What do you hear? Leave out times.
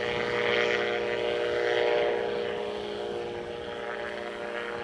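An engine droning steadily at an even pitch.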